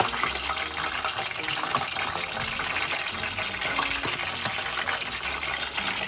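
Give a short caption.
A whole chicken deep-frying in hot oil under a glass lid: a steady, dense sizzle and crackle of the oil bubbling around it.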